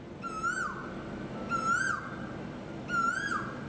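A bird in the mangroves calling three times, each call a whistled note that rises and then drops off sharply, repeated about every one and a half seconds.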